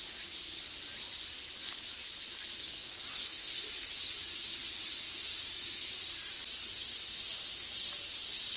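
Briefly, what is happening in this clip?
Summer insect chorus.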